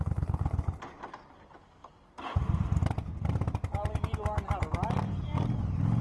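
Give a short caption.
Yamaha Star motorcycle engine running as the bike pulls away and rides down the street.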